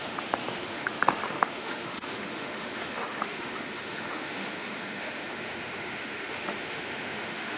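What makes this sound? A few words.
stream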